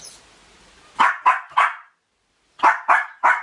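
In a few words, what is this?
dog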